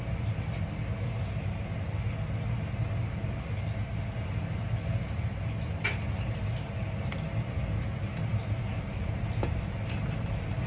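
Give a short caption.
Steady low mechanical hum of kitchen background noise, with a few sharp taps of a kitchen knife against a plastic cutting board as beef is sliced thin.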